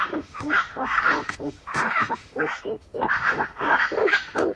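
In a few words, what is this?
macaw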